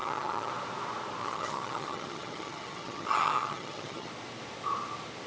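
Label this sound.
room tone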